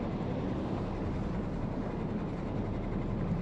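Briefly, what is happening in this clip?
Steady wind and water noise around a small skiff drifting on a choppy sea, with a low, even hum underneath.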